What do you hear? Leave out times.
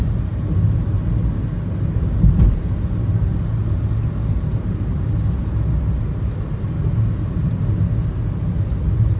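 Steady low engine and road rumble heard inside a moving car's cabin.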